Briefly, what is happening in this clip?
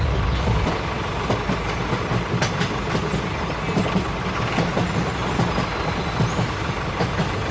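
A train running on its track, the wheels clicking irregularly over the rail joints in a steady clickety-clack. A few short bird chirps sound above it.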